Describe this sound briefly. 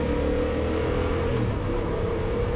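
Yamaha MT-07's parallel-twin engine running at a steady cruising pitch over wind and road rush.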